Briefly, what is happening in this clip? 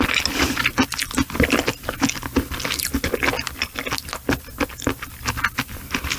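Close-miked mouth sounds of chewing raw sea cucumber roe and innards: many irregular wet clicks and smacks.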